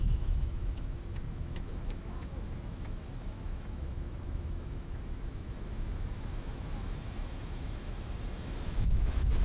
Jinghua Park, Datong Dist., Taipei City - in the Park
in the Park, Traffic sound, sound of birds, Child